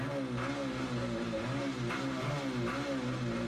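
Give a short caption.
Two-stroke twin engine of a 1987 Kawasaki X2 jet ski running out of the water on a flush hose.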